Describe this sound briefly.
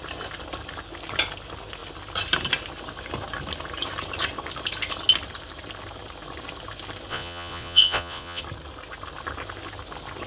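A pot of meat stew boiling on a gas hob: a steady bubbling simmer with irregular sharp pops and clicks.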